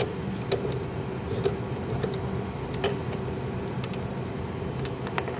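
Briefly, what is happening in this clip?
Light metallic clinks and taps, about a dozen scattered irregularly, as a machined metal model brake drum is freed from a lathe's three-jaw chuck and lifted out by a gloved hand. A steady machine hum runs underneath.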